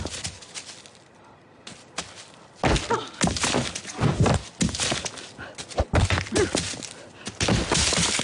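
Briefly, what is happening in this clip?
Thrown stones hitting a person.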